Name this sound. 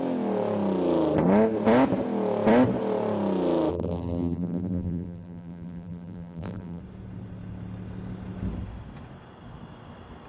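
car exhaust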